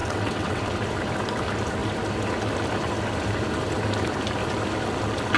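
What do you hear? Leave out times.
Mutton bubbling and sizzling steadily in a pot of oil and leftover cooking liquid as the water cooks off.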